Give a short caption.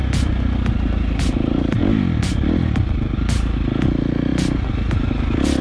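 Dirt bike engine heard from on the bike.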